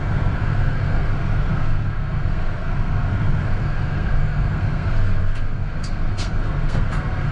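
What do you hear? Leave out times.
CAF Urbos 100 (15G) tram running along the track: a steady low rumble with a constant hum.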